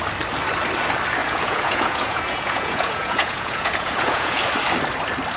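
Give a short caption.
A dense crowd of fish churning and splashing at the pond surface as they feed, a continuous rushing splash of broken water.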